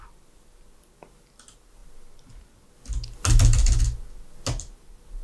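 Typing on a computer keyboard: a quick run of keystrokes about three seconds in, with the 0 key pressed five times, and a few lighter clicks before it and a single keystroke just after.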